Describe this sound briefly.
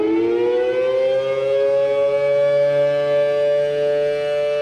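A siren winds up after a moment of silence, rising in pitch to a steady, loud wail sounding two pitches together.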